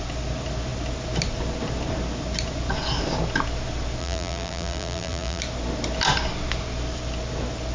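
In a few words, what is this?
scissors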